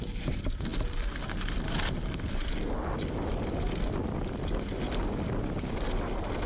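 Wind rushing over the action camera's microphone, with the rumble and rattle of a mountain bike descending a dirt trail at speed. Tyres crunch over loose gravel, and scattered clicks and knocks come from the bike.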